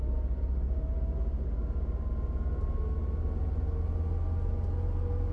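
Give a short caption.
Vehicle driving on a road, heard from the vehicle itself: a steady low rumble of road and drive noise with a pitched running tone.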